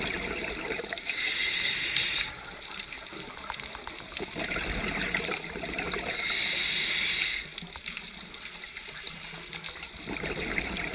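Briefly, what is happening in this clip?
Scuba diver breathing through a regulator underwater.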